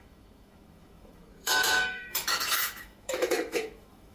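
Cutlery and dishes clinking: a sharp, ringing clink about one and a half seconds in, then several shorter clatters.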